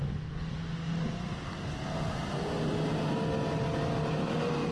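Toyota FJ Cruiser's V6 engine running under load as the truck drives through a muddy field, growing louder from about halfway in as it comes closer.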